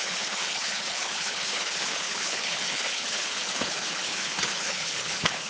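Steady rushing of running water, with a few faint clicks about two-thirds of the way through.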